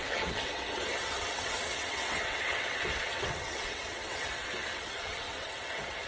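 Ground beef sizzling steadily as it browns in a pot, being turned over with a wooden spoon, with a few soft knocks of the spoon against the meat and pot.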